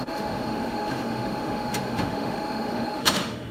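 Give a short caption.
Canon imagePROGRAF 4100 large-format printer feeding a paper roll.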